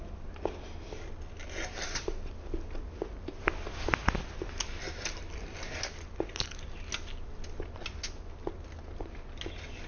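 Close-up eating of peeled Fuji apple slices: repeated crisp bites and wet crunching chews, small sharp crackles scattered throughout, over a faint steady low hum.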